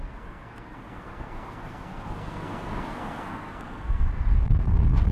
Redheugh Bridge/Scotswood Rd, Newcastle upon Tyne, UK - Redheugh Bridge/Scotswood Road, Newcastle upon Tyne
Redheugh Bridge/Scotswood Road.
6 May 2017